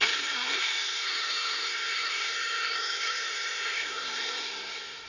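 Cordless drill running: the motor spins up with a quick rising whine, holds a steady pitch for about four seconds, then fades out.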